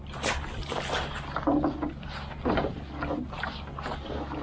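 Fishing net being hauled into a small boat: irregular splashes, drips and knocks of wet net and water against the hull, over a steady low hum.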